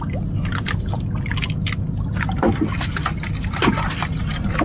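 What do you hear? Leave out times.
Water sloshing against an outrigger boat's hull, under scattered small clicks and knocks from a gill net and fish being handled.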